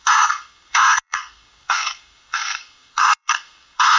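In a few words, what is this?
static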